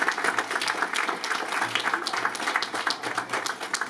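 Banquet audience applauding: many hands clapping in a dense, steady patter.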